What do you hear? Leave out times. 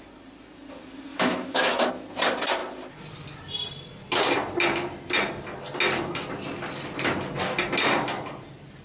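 Homemade steel sliding-bolt door latch worked by hand again and again: the bolt scrapes through its ring guides and clanks against its stops. The sounds come in short runs with quieter pauses between.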